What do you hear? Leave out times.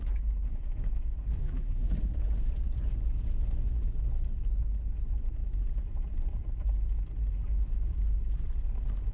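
Heavy, steady low rumble of a fifth-generation Toyota 4Runner on BFGoodrich KO2 all-terrain tyres driving over a washboard gravel road, heard from inside the cabin.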